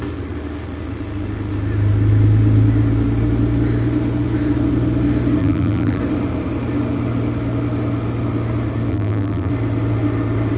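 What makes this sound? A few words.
engine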